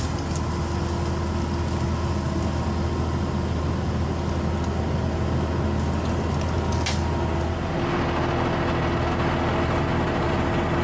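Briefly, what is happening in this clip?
John Deere 5065 tractor's diesel engine running steadily while it pulls a rotary cutter (brush hog) over cleared brush ground, with scattered sharp ticks and cracks from debris.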